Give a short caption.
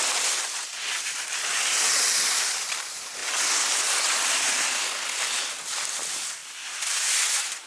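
Skis scraping over hard, icy piste snow in repeated swelling surges, with wind rushing over the action camera's microphone.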